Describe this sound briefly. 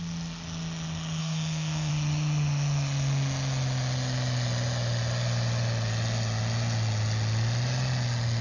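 Turbocharged diesel pulling tractor running flat out while dragging a weight-transfer sled.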